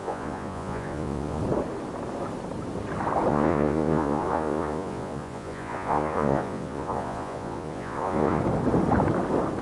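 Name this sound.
kayak water splashing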